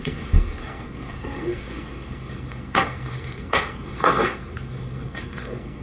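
A few short, sharp taps and knocks, three louder ones in quick succession midway, as a crawling baby handles a plastic toy package on a hardwood floor.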